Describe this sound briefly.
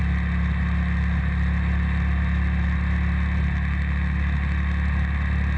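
Motorcycle engine running steadily at cruising speed.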